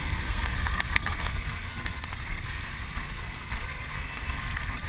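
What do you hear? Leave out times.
Honda VTR1000's V-twin engine running as the motorcycle rides along at steady speed, mixed with heavy wind rush on the microphone.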